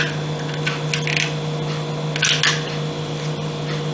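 A few short, soft rustles and clicks of fabric roses being handled and set onto a fabric-covered wreath, over a steady low hum.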